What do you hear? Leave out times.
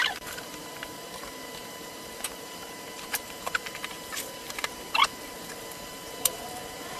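Sparse light clicks, taps and scratchy rustles of a foil-faced aluminium mat and a long cutting ruler being handled.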